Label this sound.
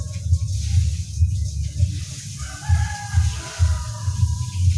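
rooster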